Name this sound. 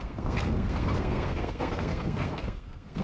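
wind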